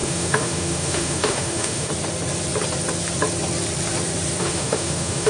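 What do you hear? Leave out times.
Chopped onion sizzling as it fries in ghee in a non-stick frying pan, stirred now and then with a wooden spatula that scrapes and taps against the pan in irregular clicks.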